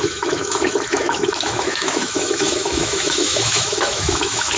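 Mutton kofta curry simmering in an open aluminium pressure-cooker pot, the gravy bubbling with many small pops while the pot is swirled by its handle so the thin gravy sloshes around the raw-mince meatballs.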